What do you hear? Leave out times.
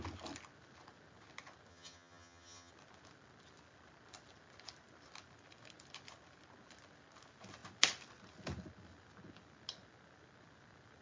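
Small clicks and taps of model parts being handled.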